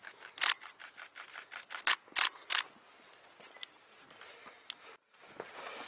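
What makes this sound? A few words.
camera shutter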